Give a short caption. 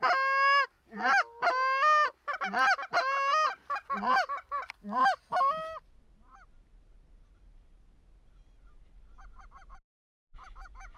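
Canada goose honking, loud and rapid.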